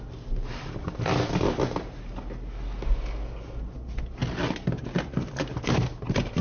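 Box cutter slicing through packing tape and cardboard along a box's seams: scattered scraping, crackling cuts, with a quicker run of sharper ones in the last few seconds.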